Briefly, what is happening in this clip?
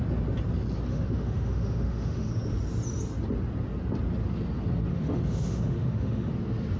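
NJ Transit Multilevel passenger coaches rolling past close by as the train departs: a steady rumble of steel wheels on rail.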